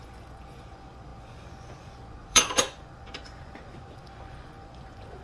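Two quick glassy clinks about a fifth of a second apart, some two seconds in: a small glass bowl knocking against a hard surface after its saffron water has been emptied into the soup pot.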